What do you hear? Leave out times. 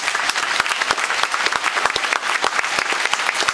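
Large audience applauding.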